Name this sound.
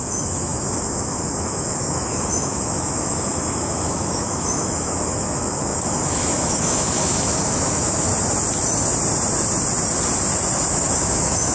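insects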